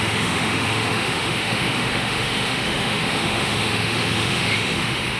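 Masses of farmed fish splashing and churning the pond surface in a feeding frenzy as feed is thrown in, a steady dense splashing. A low steady hum runs underneath.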